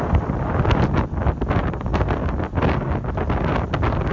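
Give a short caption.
Wind rushing over the microphone of a camera mounted on a moving road bicycle: a loud, steady rush that flutters in frequent short gusts.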